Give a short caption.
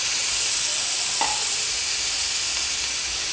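Chopped onion and garlic sizzling in hot oil in a cast-iron pan.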